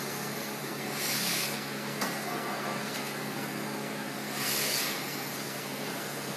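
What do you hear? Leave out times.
Steady hum of a powered-up Daewoo V-400 CNC vertical turning center, holding several constant low tones.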